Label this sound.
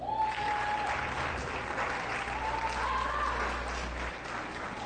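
applause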